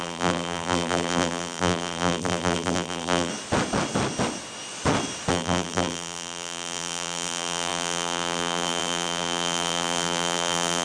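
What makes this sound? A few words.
jet engine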